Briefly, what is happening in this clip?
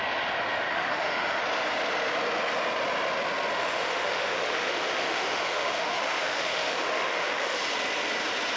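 Virgin Atlantic Airbus A340-300's four CFM56 turbofans running as the airliner taxis past: a steady jet rush with a faint high whine.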